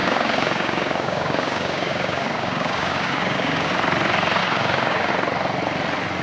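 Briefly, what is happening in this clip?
Military helicopter's rotor and turbine engines running loud and steady, with a low rotor beat under the whine that swells and eases a couple of times.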